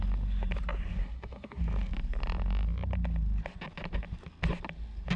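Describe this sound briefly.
Jet ski running at speed on open water: a steady low engine rumble under wind buffeting the microphone and water slapping against the hull in frequent short knocks.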